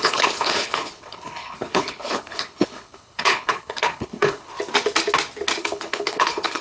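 Hand-held plastic Etch A Sketch drawing toys being shaken to erase, giving irregular rattling clicks that thin out briefly around the middle and come thicker again from about three and a half seconds in.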